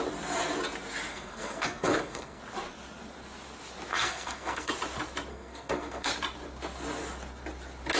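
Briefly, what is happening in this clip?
Irregular clicks and taps with short scraping between them, as a flat-bladed screwdriver pries the plastic clips of an LC320WXN LCD panel's plastic frame loose along its side.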